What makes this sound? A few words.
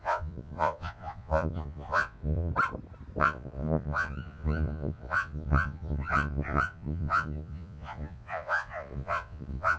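dog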